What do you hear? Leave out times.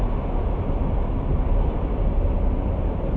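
Passenger train running along the track, heard from inside the carriage: a steady rumble of wheels on rails.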